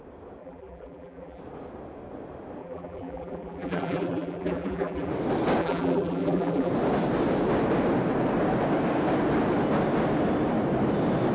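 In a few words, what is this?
train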